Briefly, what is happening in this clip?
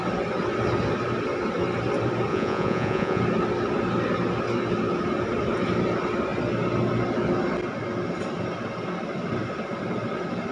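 Cargo crane machinery running in a steady drone as it hoists a shipping container.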